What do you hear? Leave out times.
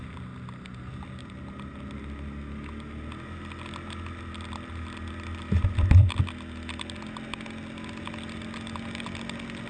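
Can-Am ATV engine running and revving over a rough dirt trail, its pitch rising and falling with the throttle.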